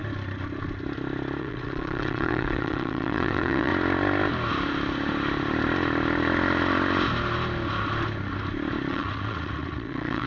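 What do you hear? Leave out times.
140cc Atomic pit bike's single-cylinder four-stroke engine, heard close from the handlebar camera, revving up and easing off in repeated pulls as the bike is ridden over dirt, with short dips each time the throttle closes.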